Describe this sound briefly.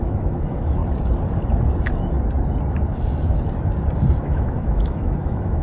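Steady low rumbling noise of wind and sea water at the shoreline, with a few faint clicks.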